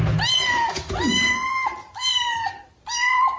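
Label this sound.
kitten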